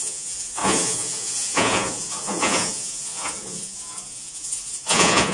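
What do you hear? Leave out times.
Meat-stuffed hawawshi bread sizzling in oil in a nonstick frying pan.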